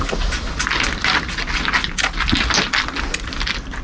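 Young goat kid suckling from a milk bottle: irregular soft slurps and smacking clicks.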